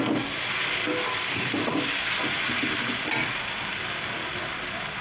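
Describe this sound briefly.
Metal spatula scraping and knocking against a metal kadai as soaked flattened rice is stirred into frying vegetables, over a steady low sizzle.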